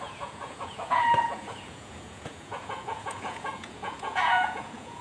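Chickens clucking in a few short calls, about a second in and again past four seconds.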